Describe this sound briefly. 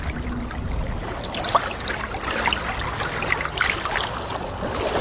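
Steady rushing, water-like ambience with a low hum underneath.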